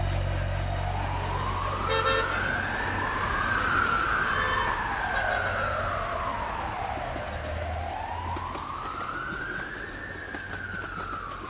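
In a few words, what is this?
siren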